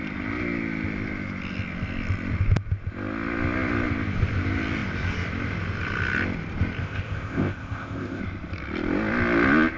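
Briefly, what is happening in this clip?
Honda CRF250R's single-cylinder four-stroke engine being ridden on a dirt motocross track, revving up and dropping back over and over as the rider works the throttle and shifts, with scattered knocks and clatter from the bike.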